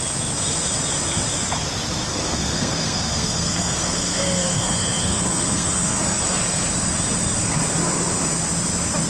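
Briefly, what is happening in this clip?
Steady, high-pitched chorus of insects, breaking off briefly a few times, with a few faint clicks.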